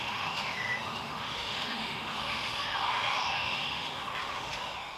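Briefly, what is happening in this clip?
Dense chorus of a huge flock of sandhill cranes, many birds calling at once in a continuous overlapping din.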